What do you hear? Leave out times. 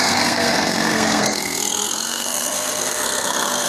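Petrol string trimmer engine running at high speed while cutting grass, its pitch wavering up and down as it loads and unloads.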